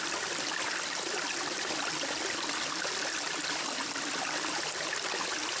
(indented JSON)
{
  "title": "Cascade trail creek, Oakland, Ca, lake Chabot - Cascade trail creek",
  "date": "2011-05-05 14:20:00",
  "description": "cascade trail creek, spring 2011",
  "latitude": "37.74",
  "longitude": "-122.11",
  "altitude": "104",
  "timezone": "America/Los_Angeles"
}